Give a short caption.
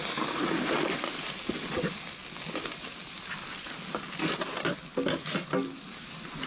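Thin metal stove windshield being levered and shifted with wooden sticks over hot ash: irregular clicks, knocks and scrapes, with dry leaves crinkling.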